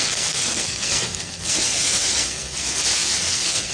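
Thin plastic bags rustling and crinkling as hands work inside them, a continuous crackle with louder surges about a second in and around two seconds.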